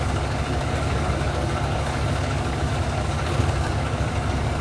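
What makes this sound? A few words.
fire truck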